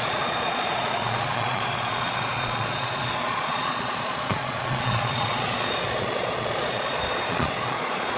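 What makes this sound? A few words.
vacuum cleaner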